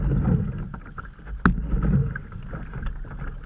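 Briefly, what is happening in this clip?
Canoe being paddled down a fast, flood-swollen creek.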